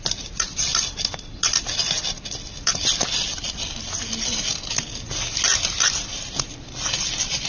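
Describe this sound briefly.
Hands mixing raw fish pieces with turmeric and salt in a metal pan, a wet rubbing and shuffling with occasional sharp knocks of pieces against the pan.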